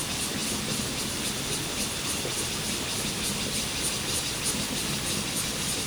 港口村, Fengbin Township - Cicadas and Stream
Cicadas sound, Stream, Traffic Sound
Zoom H2n MS +XY